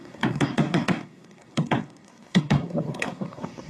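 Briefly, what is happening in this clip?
Hand tools working wood.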